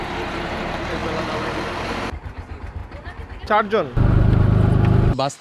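Vehicle noise: a steady rushing hiss for about two seconds, then a loud, low engine hum for about a second, with a brief voice between them.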